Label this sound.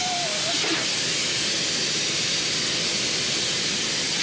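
air brake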